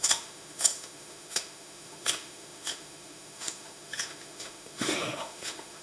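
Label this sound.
chewing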